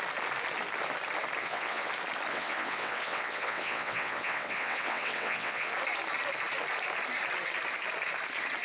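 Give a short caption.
Theatre audience applauding.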